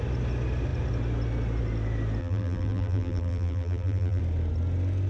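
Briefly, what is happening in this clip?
ATV engine running steadily under load while driving up a dirt track.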